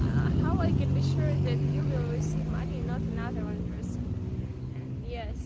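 A motor vehicle engine running close by with a steady low hum that slowly fades, under a woman's speech.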